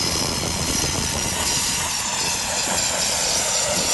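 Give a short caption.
The International Harvester HT-340's small Solar gas turbine runs as the tractor drives by, a high-pitched whine of several steady tones over a rushing hiss.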